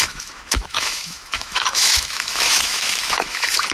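A short-handled digging tool chopping into a muddy creek bank to open a bait hole: about half a dozen sharp, irregular strikes into dirt and roots, with scraping of soil and dry leaves between them.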